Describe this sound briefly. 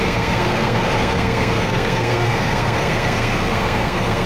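Scania P 420 truck's diesel engine idling steadily.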